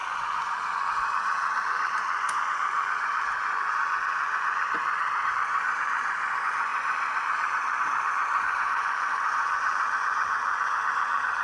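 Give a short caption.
HO-scale model train running along the layout: a steady whir of the small electric motor and gearing with wheel-on-rail rattle, the whine drifting slightly up and down in pitch as the speed varies, heard close up from a camera riding on the train.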